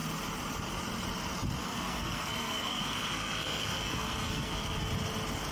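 Baling machinery running: a steady low mechanical rumble with a faint high whine.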